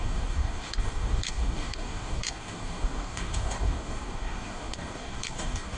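Computer mouse clicking: four sharp clicks about half a second apart, then two more near the end, over a steady low background hum.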